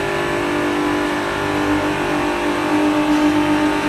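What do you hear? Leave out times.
Glass washing machine running with a steady mechanical hum and a few steady tones, as a glass pane passes through on its roller conveyor.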